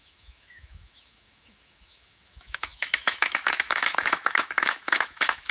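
Hand clapping close by, a few people applauding, starting about two and a half seconds in as quick, irregular claps. Before it, a few faint low thuds of hooves on the sand.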